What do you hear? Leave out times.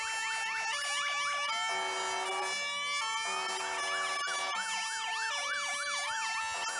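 Fire engine sirens sounding together without a break: a stepped two-tone hi-lo pattern overlapping a fast, repeating rising-and-falling yelp.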